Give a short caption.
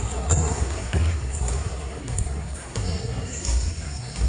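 Indoor basketball game: a basketball bouncing on a hardwood gym floor, with players' voices calling out, all echoing in the large hall.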